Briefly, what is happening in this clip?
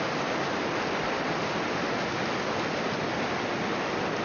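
Ocean surf washing steadily on the shore, with wind buffeting the microphone in low rumbles now and then.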